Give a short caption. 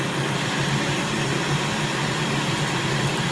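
PicoSure picosecond tattoo-removal laser firing, a rapid train of sharp clicks, one per pulse, over the steady whir of the machine's cooling.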